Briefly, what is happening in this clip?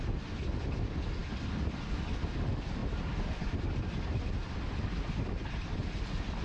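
Passenger train running at speed: a steady rumble and hiss of coach wheels on the rails, with faint rhythmic clicks from the track.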